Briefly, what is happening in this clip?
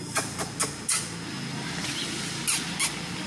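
A handful of short, sharp clicks or scratches.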